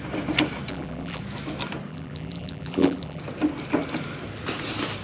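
Scattered light clicks, taps and scrapes of a screwdriver being handled and fitted to a screw in a boat's drain plug housing, over a faint steady low hum.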